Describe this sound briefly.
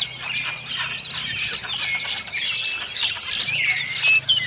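Many small birds chirping and calling at once, a dense, continuous chatter of short high notes and quick whistled sweeps.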